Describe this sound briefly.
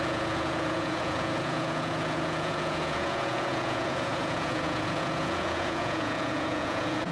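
Diesel power pack of a self-propelled modular transporter running steadily at low revs while the loaded transporter creeps forward, its engine note shifting slightly a couple of times.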